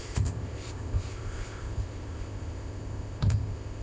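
Scattered sharp clicks of someone working a computer, several in all with a quick double click near the end, over a steady low hum.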